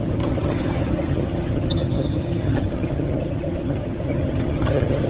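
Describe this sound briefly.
Steady low rumble of a moving road vehicle, with a few faint light clicks.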